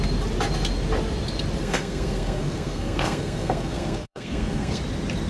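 Deep-frying in a steel karahi of hot oil, with a wire-mesh skimmer clinking against the pan several times over a steady low rumble. The sound cuts out for an instant about three and a half seconds in.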